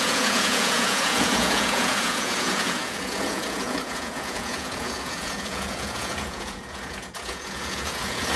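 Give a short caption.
American Flyer 353 Circus toy locomotive pulling a freight train over the track, its electric motor and gearing whirring and its wheels running on the rails.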